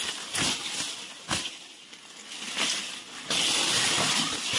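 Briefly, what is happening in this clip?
Machete chopping through tall, dry grass stems.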